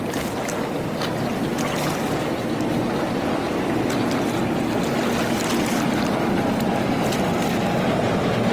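Twin outboard motors of a center-console boat running at speed, with the hull rushing through chop and spray; the sound grows steadily louder as the boat comes closer. Wind buffets the microphone.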